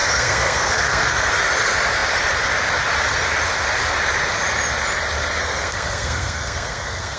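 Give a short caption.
OO gauge model train running on garden track, a steady hissing running noise of wheels and motor that fades gradually as the rake of coaches draws away.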